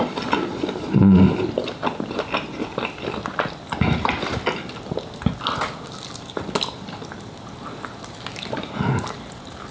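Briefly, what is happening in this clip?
Close-miked eating: biting and chewing chicken wings, with wet mouth noises, lip smacks and small crackling clicks scattered through.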